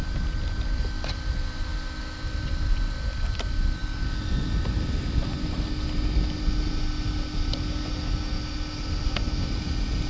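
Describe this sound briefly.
Wind buffeting the microphone.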